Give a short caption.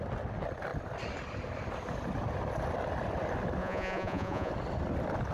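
Meepo electric skateboard rolling over asphalt: a steady rumble from the wheels on the road surface.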